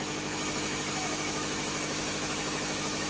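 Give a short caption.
Engine driving a bandsaw mill running steadily at an even pitch, without load while a log is loaded onto the carriage and the blade is not cutting.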